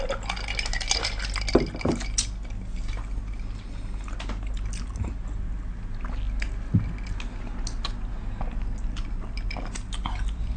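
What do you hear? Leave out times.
Drinking through plastic straws from a glass: quiet sips and slurps with small clicks and taps of glass and mouth sounds, over a low steady hum.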